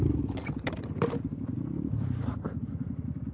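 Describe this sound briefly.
Hero Xpulse 200's single-cylinder four-stroke engine revving in repeated short bursts on and off the throttle at low speed on a rough dirt trail, with occasional clatters and scrapes.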